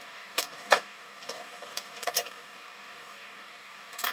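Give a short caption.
Hard plastic parts of a COM2003 steering column switch module clicking and clattering as it is taken apart by hand, with a small screwdriver working on the circuit board. Short irregular taps and clicks throughout.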